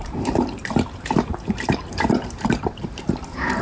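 Puma lapping water from a metal bowl: quick, irregular wet laps and splashes, about three or four a second.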